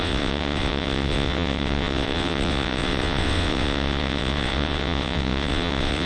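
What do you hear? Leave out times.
Indian Railways LHB passenger coaches rolling past at close range: a steady rumble and rush of steel wheels on rail, with a faint steady hum over it.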